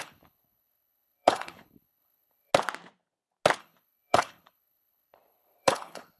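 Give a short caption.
Shot-timer start beep.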